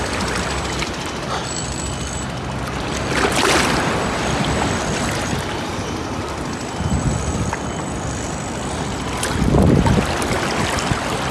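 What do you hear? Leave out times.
Small waves lapping and washing in shallow water at the shoreline, a steady watery hiss, with a few low gusts of wind on the microphone.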